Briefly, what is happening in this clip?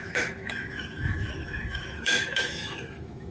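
Metal spoon stirring fresh yeast into warm water in a small ceramic bowl, clinking sharply against the bowl's side several times.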